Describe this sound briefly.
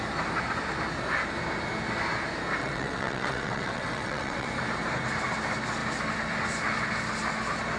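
Handheld electric air blower running steadily, blowing dust out of the open cabinet of an arc-welding machine.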